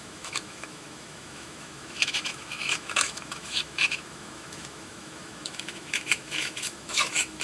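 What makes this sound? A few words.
spatula scraping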